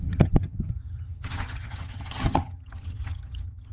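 Clear plastic packaging bag crinkling and rustling as it is handled and pulled open, in two main bursts that die away to faint rustles near the end.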